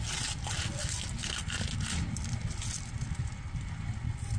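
Serrated knife sawing through a roast chicken's crisp skin and flesh, giving faint crackling and tearing sounds, densest in the first two seconds.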